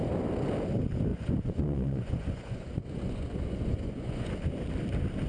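Wind buffeting the microphone of a camera carried down a ski run, a dense, rough low rumble, mixed with the scrape of skis over hard, windswept snow.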